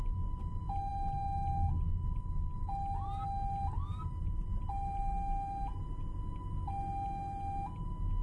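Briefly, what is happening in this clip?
Ambulance siren on a steady hi-lo two-tone cycle, switching back and forth between a higher and a lower note, over a steady vehicle rumble.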